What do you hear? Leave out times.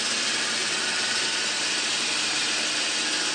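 Commercial meat band saw running with no load, its motor and blade wheels making a steady, loud mechanical whir.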